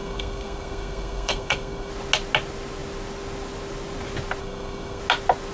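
Buttons on a Radiomaster Zorro radio transmitter clicking as its menus are stepped through: four quick pairs of sharp clicks, the third pair faint, over a faint steady hum.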